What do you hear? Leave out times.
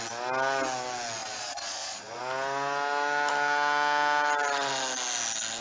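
Dremel rotary tool running with a polishing bit pressed against the chrome spout of a soap dispenser pump. The motor's whine sags in pitch and recovers several times as the bit is pushed onto the metal, with bursts of high hissing rub from the bit on the surface.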